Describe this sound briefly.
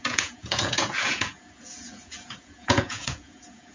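Tools and a cutting board being handled on a workbench.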